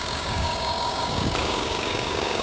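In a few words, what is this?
car engine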